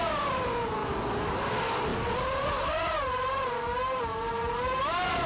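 Racing quadcopter's four brushless motors (2206, 1950KV) spinning 6030 propellers, a whine that rises and falls in pitch several times as the throttle changes through turns, heard close up from the onboard camera.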